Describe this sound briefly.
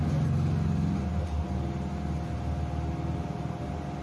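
A man's low, steady nasal hum on a long out-breath: bhramari, the humming-bee breath of yoga.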